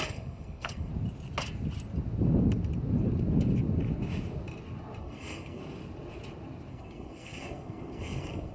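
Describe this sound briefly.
Rustling and dragging of a fabric trailer cover being pulled over a travel trailer's roof, with scattered clicks and uneven wind rumble on the microphone.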